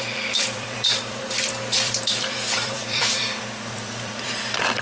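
Tongs tossing rice noodles and vegetables in a wok: soft squishing with scattered clicks of the tongs against the pan, over a steady low hum.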